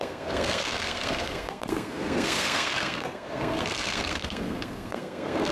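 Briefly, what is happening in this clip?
Fireworks going off repeatedly.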